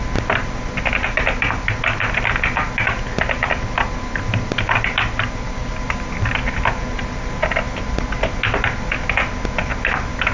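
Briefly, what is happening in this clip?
Computer keyboard being typed on in quick runs of keystrokes with short pauses between them, over a steady low background hum.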